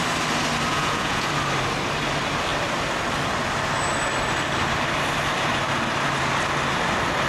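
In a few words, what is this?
fire truck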